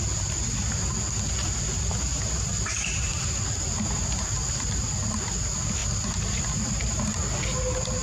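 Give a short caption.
Steady high-pitched drone of insects.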